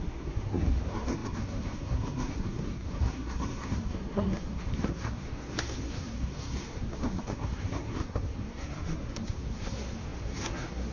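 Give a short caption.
Pen scratching on lined notebook paper in short, irregular strokes as words are handwritten, faint, over a low steady background hum.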